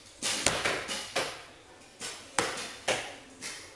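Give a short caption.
Many archers shooting bows at once.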